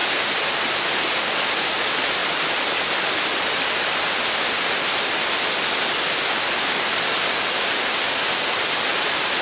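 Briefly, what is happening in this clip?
Small waterfall splashing steadily over rock into a pool: a constant, even rush of falling water with no change over time.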